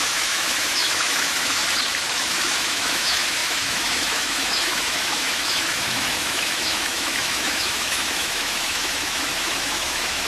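Water from an artificial rock waterfall pouring down stone steps into a pool: a steady, even rush and splash.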